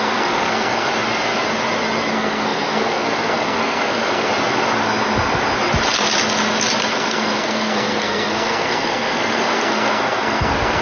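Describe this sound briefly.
Vacuum cleaner running steadily with an even hum.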